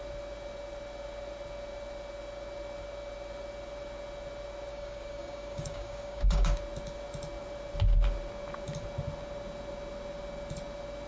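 A few scattered clicks of a computer keyboard and mouse during code editing, most of them bunched about five and a half to eight and a half seconds in, over a faint steady hum.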